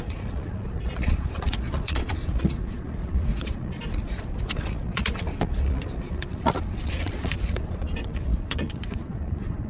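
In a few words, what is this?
ratchet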